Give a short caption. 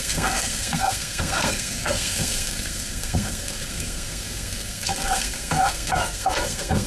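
Utensil knocking and scraping against a pan.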